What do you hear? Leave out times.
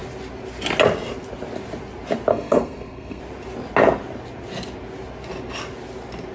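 Sharp metal clanks and clinks, about seven in a few clusters.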